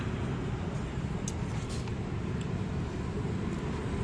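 Steady low background rumble, with a few faint light clicks of metal chopsticks and spoon against an aluminium ramyeon pot.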